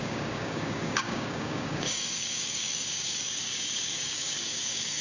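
Laser welding head welding a wire spring onto a steel sheet: a steady hiss of gas and weld starts about two seconds in, after a brief click about a second in.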